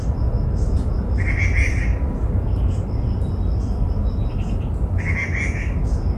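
Birds calling outdoors: two louder calls, about four seconds apart, over a steady run of high, evenly pulsed chirping, with a constant low rumble underneath.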